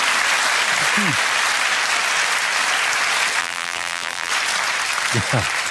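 A theatre audience applauding steadily, thinning slightly near the end.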